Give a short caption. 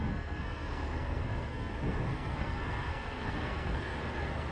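Diesel truck engine idling steadily, with scattered sharp clicks and knocks over it.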